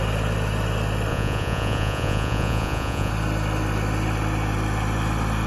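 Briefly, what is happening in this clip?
Compact tractor engine running steadily under load as it drags a wooden chicken coop on a chain.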